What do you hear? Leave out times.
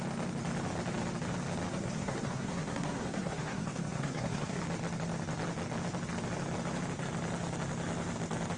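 Top Fuel dragster's supercharged nitromethane V8 running at a steady idle during its pit warm-up, loud and even with no revs.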